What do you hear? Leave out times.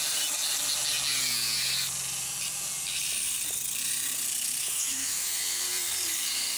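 Motorized equine dental handpiece with a thin rotary disc, running and grinding against a horse's incisors as the teeth are filed down.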